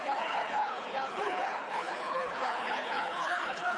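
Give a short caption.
Fight crowd's many overlapping voices, talking and shouting over one another in a steady din.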